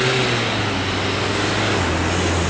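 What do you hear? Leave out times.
Road traffic passing close by: car engines and tyre noise, growing steadily louder.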